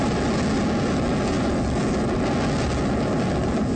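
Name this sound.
building collapse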